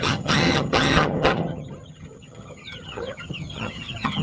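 A crowded flock of bantam chickens and guinea fowl calling. Two loud, harsh squawks come about a second in, then many short, quick chirps and clucks follow.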